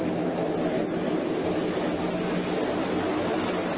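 A column of tanks on the move: engines running with a steady, even drone over the rumble and clatter of tracks.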